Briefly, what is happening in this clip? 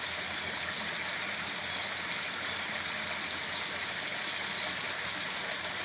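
Steady running and trickling water in a garden koi pond.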